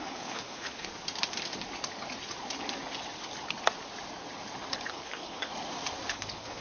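Raccoons feeding on dry kibble scattered on a wooden deck: faint, irregular small clicks and crunches, with one sharper click about three and a half seconds in.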